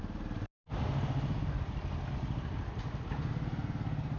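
A small motor vehicle's engine running steadily, with road noise. It cuts out completely for a moment just under a second in, then comes back running a little higher in pitch.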